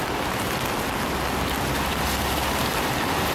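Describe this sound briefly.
Steady hiss of rain on wet pavement over a constant low rumble of road traffic.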